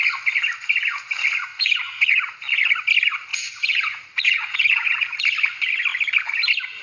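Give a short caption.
Small birds chirping and twittering, several calls overlapping.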